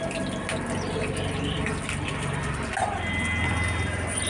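Pakoras frying in oil in a metal kadai, a faint steady sizzle under a low hum. There are a few light clicks and one sharp knock of a utensil about three seconds in.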